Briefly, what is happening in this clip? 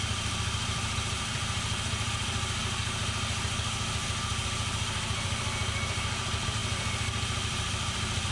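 Sawmill machinery running steadily with no change in speed or load: a constant low hum with a steady high whine.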